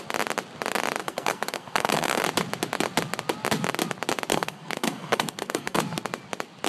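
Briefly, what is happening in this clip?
Fireworks display: a dense, continuous run of shell bursts and crackling.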